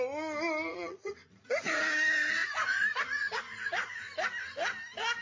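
Hearty laughter: a warbling, wavering laugh at first, then a run of short ha-ha bursts that cuts off abruptly near the end.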